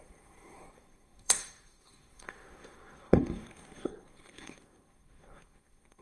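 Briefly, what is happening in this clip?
Whisky poured from a bottle into a tasting glass, a thin trickle rising slightly in pitch as the glass fills.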